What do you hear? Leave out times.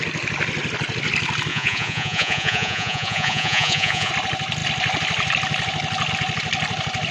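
Muddy water running steadily through a gap in a mud dam and pouring into a woven bamboo basket fish trap, with small splashes from the fish carried in the flow. A faint steady hum runs underneath.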